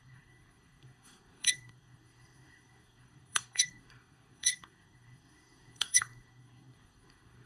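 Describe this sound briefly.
FITFORT 4K action camera giving short high beeps as its settings menu is stepped through, one beep per press. There are about fourteen at irregular intervals, some in quick pairs.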